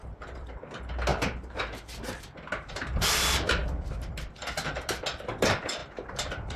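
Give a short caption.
Tool work on a car being dismantled: a steady run of clicks, ratchet clatter and metal-on-metal knocks from hand tools in the engine bay.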